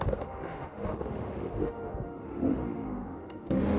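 Dirt bike engines idling unevenly with wind on the microphone. About three and a half seconds in, this gives way abruptly to a Honda CRF300L's single-cylinder engine running steadily and louder as the bike is ridden.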